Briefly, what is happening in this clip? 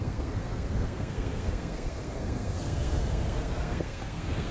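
Surf breaking and washing up the sand, with wind buffeting the microphone in a steady low rumble.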